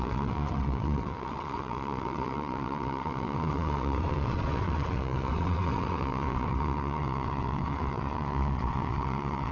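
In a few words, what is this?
fire truck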